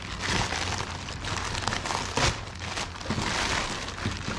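White plastic poly shipping mailer crinkling and rustling as hands pull it open and crumple it apart, in an irregular, continuous crackle.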